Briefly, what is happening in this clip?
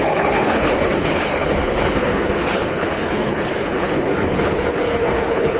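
Inside a Vagonmash 81-series metro car running between stations, heard from the cabin: a drive whine rises in pitch as the train accelerates, holds at speed.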